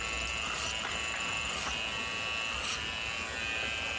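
Electric hair clippers buzzing steadily as they crop a child's hair short, with a few faint ticks about a second apart.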